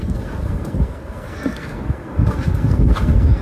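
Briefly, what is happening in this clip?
Footsteps crunching on a gravel path, with wind buffeting the microphone in low, uneven gusts.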